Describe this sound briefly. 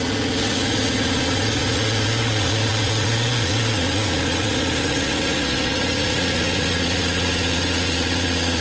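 A 40-year-old John Deere tractor's diesel engine running steadily, loud and even.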